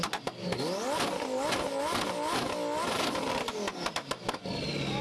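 Lamborghini Huracán's V10 being revved in quick repeated blips, its pitch rising and falling about three times a second. Clusters of loud, sharp exhaust cracks and pops come just after the start and again about four seconds in.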